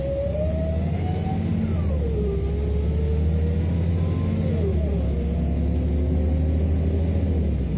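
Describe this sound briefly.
Volvo B7R coach's six-cylinder diesel engine accelerating through the gears, heard from inside the coach.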